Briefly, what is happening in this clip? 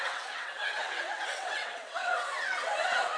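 A group of people laughing and chuckling, with some talk mixed in.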